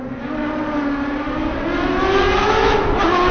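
Ferrari F136 V8 of a Subaru rally car accelerating hard on its way in, the engine note climbing in pitch and growing louder, with a quick upshift about three seconds in.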